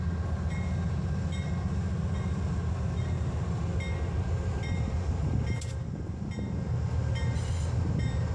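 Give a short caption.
Amtrak passenger train's diesel locomotive sounding its horn on the approach to a grade crossing.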